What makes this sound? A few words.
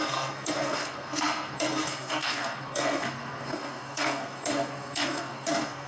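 pan stirring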